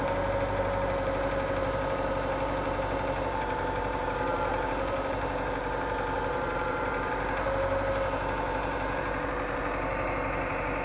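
Tractor diesel engine running steadily at a constant speed while its hydraulics raise the tipping trolley's bed.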